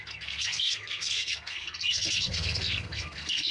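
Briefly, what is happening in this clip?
A flock of budgerigars chattering and squawking continuously, many birds calling over one another in a dense, unbroken chirping.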